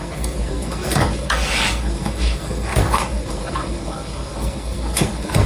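A handful of faint, irregular clicks and light taps as a roasted turkey is handled in a stainless steel roasting pan, over otherwise near-silent room tone.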